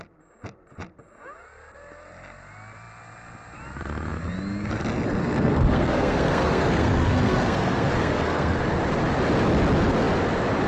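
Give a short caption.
Electric Dynam Pitts RC plane heard through its own onboard camera's microphone. After a few clicks.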